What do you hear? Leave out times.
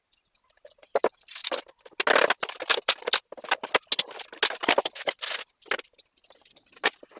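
Wooden boards being handled on a workbench.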